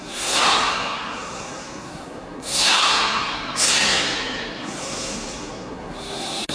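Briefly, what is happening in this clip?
Karateka's forceful hissing exhalations timed to kata techniques.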